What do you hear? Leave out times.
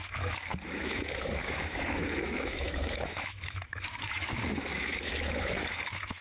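Water rushing and splashing over a GoPro camera held underwater on a boat hook and dragged along beside a moving boat. The rush drops out briefly a few times.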